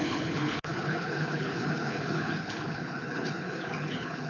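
Steady low hum of background noise with a few faint light clicks, broken by a sudden brief dropout about half a second in.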